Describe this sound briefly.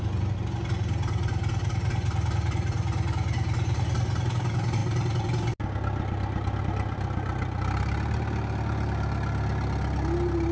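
Farmall BN tractor's four-cylinder engine running loudly as the tractor is driven off, a deep note from its exhaust stack.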